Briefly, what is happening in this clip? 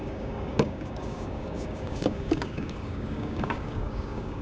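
Steady low rumble with a faint engine-like hum, broken by a few sharp clicks and taps from a fishing rod and line being handled.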